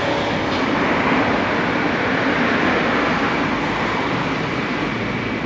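Steady hum of road traffic, an even wash of noise with no distinct events.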